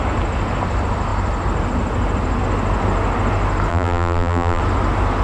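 Steady wash of road traffic from cars passing on a multi-lane road, tyre noise over a low rumble, with a thin, steady high trill above it.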